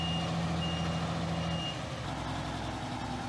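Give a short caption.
Mack CH-5500 six-cylinder turbo diesel of a 1983 Mack dump truck running steadily.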